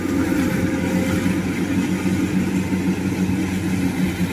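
Kubota DC-95 rice combine harvester's diesel engine running steadily while it works.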